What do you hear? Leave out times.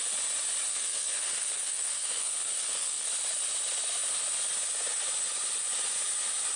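Turbomeca Arrius 2F turboshaft engine of an Airbus EC120B Colibri helicopter running on the ground: a loud, steady, high-pitched turbine whine.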